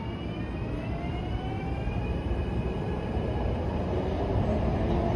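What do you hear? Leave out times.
SEPTA Market–Frankford Line train pulling away. Its motors give a whine that rises in pitch as it picks up speed, over steady wheel-on-rail noise.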